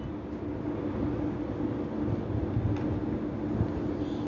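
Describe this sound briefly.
Passenger train standing at the platform, its underfloor equipment giving a steady hum: one held tone over a low rumble.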